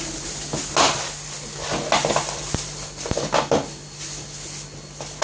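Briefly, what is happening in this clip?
Golden retriever puppies playing on a hard floor: scattered sharp clicks and knocks from their claws and the shoes and slippers they push around.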